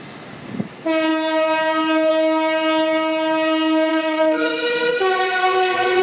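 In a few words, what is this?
steam locomotive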